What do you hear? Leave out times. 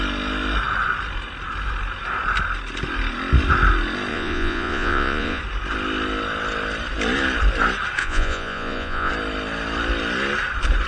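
Dirt bike engine under riding load, its revs rising and falling again and again as the throttle opens and closes. A steady low rumble and a few sharp thumps run beneath it.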